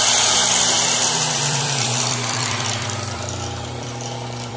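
Bison single-phase AC gear motor running on power from a pure sine wave inverter, with a steady electric hum and a high whirring hiss. About two seconds in, the whirring fades and a lower tone slides down in pitch, leaving a quieter hum.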